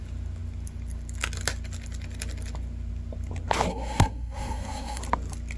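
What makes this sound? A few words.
aluminum foil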